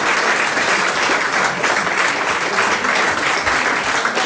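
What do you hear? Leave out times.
A roomful of people applauding: many hands clapping in a dense, steady patter that holds at an even level throughout.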